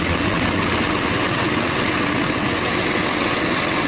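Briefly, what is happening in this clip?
Kovea canister gas stove burning at full flame under a pot, the burner giving a steady rushing hiss.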